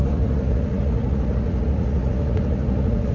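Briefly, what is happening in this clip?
Semi-truck's diesel engine and road noise heard from inside the cab at highway speed: a steady, even low drone.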